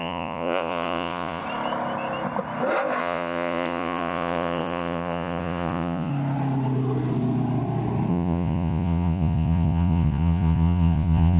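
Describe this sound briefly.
Modified 6.0-litre V8 of a 1999 Camaro SS accelerating up through the gears and passing by, its pitch falling as it goes.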